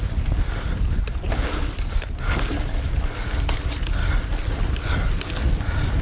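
Mountain bike riding down a dirt trail: wind rumbling steadily on the microphone, the tyres rolling over dirt, and scattered sharp clicks and rattles from the bike over bumps.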